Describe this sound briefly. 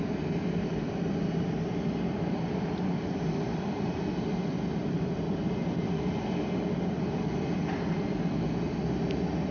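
Jet airliner landing.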